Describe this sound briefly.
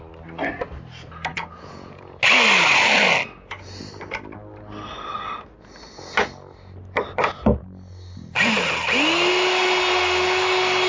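Corded electric drill boring into a wooden bunk-bed rail.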